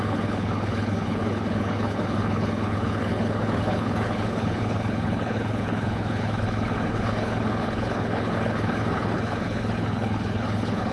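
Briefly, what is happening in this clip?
ATV engine running steadily at cruising speed, with a constant even hum.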